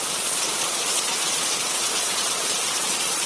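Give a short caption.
Steady rain, an even hiss with the small ticks of single drops striking surfaces scattered through it.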